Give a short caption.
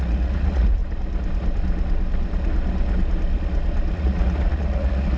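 Single-engine Cessna's piston aircraft engine idling steadily, its propeller turning slowly.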